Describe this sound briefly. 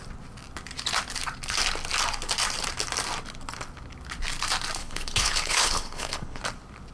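Foil wrappers of Topps Chrome trading card packs being torn open and crinkled by hand, in irregular crackling bursts, with the cards slid out and squared into stacks.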